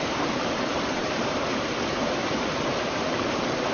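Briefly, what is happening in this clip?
Small waterfall pouring over rocks into a pool: a steady, unbroken rush and splash of falling water.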